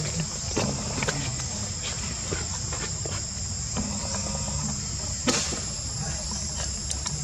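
Steady high-pitched drone of insects, typical of forest crickets or cicadas, with a few faint clicks and one sharper click a little before five and a half seconds in.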